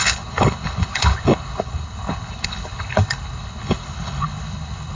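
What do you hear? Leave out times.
Scattered sharp knocks and clicks of handling in a small boat.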